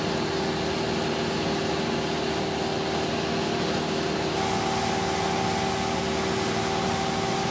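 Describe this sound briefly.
Cessna 172's piston engine and propeller droning steadily in flight, heard inside the cabin, a constant hum of several fixed tones over wind noise.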